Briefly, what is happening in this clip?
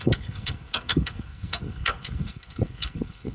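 Hammer tapping a steel punch held on a carburetor mixture-screw cap.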